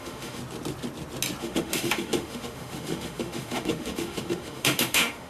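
Metal ladle scraping and clattering against a large 50 cm wok as a stir-fry of greens and pork is stirred and tossed over high heat, in a quick irregular run of strokes with the loudest clatter about five seconds in.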